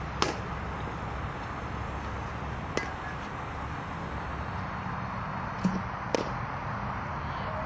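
Two softball swings in batting practice: each time a dull thump of the pitching machine launching the ball, then about half a second later the bright, ringing ping of the bat hitting it. A lighter single click comes in between, over steady outdoor background noise.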